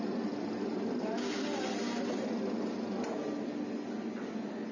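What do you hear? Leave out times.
Commercial espresso machine steaming milk in a stainless pitcher: a steady steam hiss over the machine's pump hum.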